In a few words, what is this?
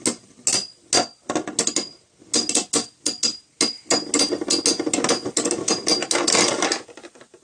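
spinning top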